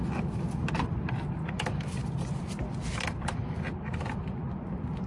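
Hand tools working on an engine bay: a few sharp clicks and light knocks, the clearest about two seconds and three seconds in, over a steady low hum.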